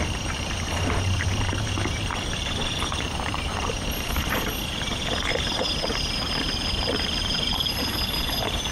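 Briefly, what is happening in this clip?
Wild boar and piglets foraging in leaf litter: scattered rustling, crunching and snuffling.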